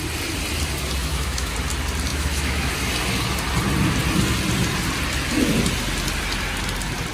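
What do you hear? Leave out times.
Heavy rain pouring onto pavement and planters in a steady, dense hiss, with low rumbles of thunder swelling and fading several times.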